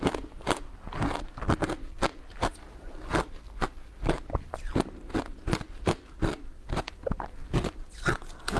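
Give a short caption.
Packed shaved ice soaked in passion fruit pulp being bitten and chewed: many crisp crunches in quick, irregular succession.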